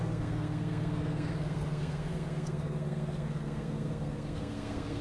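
A motor engine runs steadily with a low, even hum, of the kind a motorboat engine makes.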